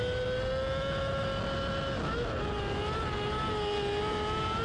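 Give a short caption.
Micro sprint car's motorcycle engine heard from on board at racing speed, its pitch climbing and holding down each straight and dropping briefly as the throttle comes off for the turns, several times over.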